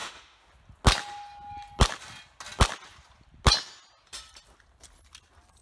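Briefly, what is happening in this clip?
About a dozen 9mm pistol shots from a Glock 34 in a practical-shooting stage.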